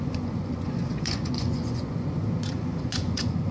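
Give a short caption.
Lego bricks clicking as pieces are pressed onto a small Lego car model: scattered sharp plastic clicks, a few in quick little runs.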